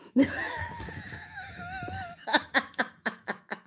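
A person's long, high, wavering vocal squeal, followed at once by laughter in a quick run of about seven fading 'ha' pulses.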